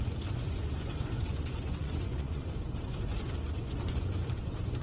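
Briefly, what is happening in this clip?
Steady low rumble and hiss of car noise heard from inside the vehicle during a thunderstorm.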